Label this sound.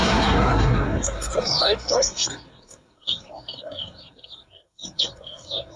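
seed finch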